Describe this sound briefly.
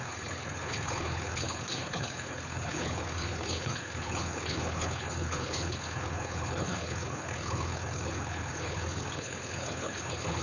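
JCB 3DX backhoe loader's diesel engine running steadily as its backhoe arm works through a heap of clay-house rubble, with scattered knocks and clatter from the bucket and falling clods.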